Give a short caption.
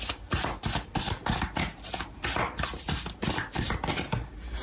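A tarot deck being shuffled by hand.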